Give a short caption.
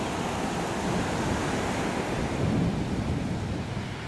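Heavy ocean surf: big waves breaking and washing up a sandy beach, a steady rush of white water.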